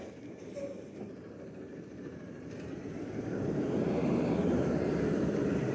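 Side-loading garbage truck driving closer, its diesel engine growing louder from about three seconds in and then running steadily.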